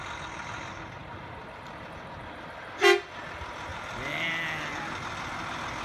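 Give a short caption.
Semi truck's horn sounding a salute.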